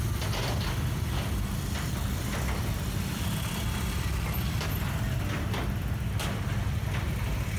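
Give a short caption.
Steady low engine rumble, with a few short sharp knocks.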